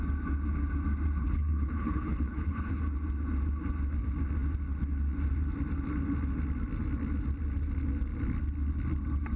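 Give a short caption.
Wind rushing over a bike-mounted camera on a fast road-bike descent: a loud, steady, unbroken rumble.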